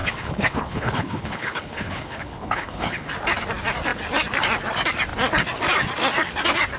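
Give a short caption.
Egret nesting colony calling.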